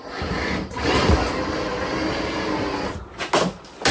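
Handling noise from a camera being moved by hand: a steady rustling hiss for about three seconds that stops suddenly, then a couple of soft clicks.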